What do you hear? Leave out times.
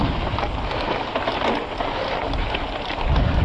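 Wind buffeting the microphone while a mountain bike is ridden on trail, with scattered clicks and rattles from the bike.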